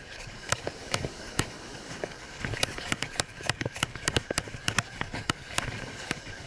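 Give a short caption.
Fishing reel being cranked to bring in a hooked fish on light surf tackle, with many sharp, irregular clicks and knocks from the rod and reel over wind noise.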